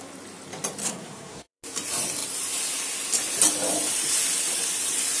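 Bottle gourd and prawn curry sizzling in a metal kadai as it is stirred with a spatula that now and then clicks and scrapes against the pan, the curry's water being cooked off. After a short break about one and a half seconds in, the sizzle is louder and steady.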